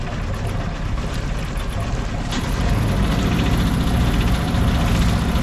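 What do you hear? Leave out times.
Sailboat's auxiliary engine running steadily as the boat motors out of harbor, with sails furled.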